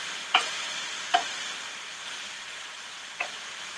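A spoon stirring ground-beef filling in a pan, with three light clicks of the spoon against the pan over a faint steady hiss.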